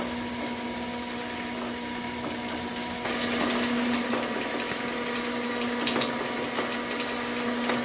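Homemade concrete 3D printer running: a steady machine hum with a constant tone, getting a little louder about three seconds in.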